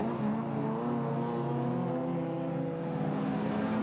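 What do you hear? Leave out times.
Rallycross cars racing, their engines held at high revs.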